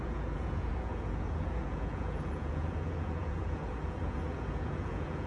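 Steady low rumble with a faint even hiss and no distinct events.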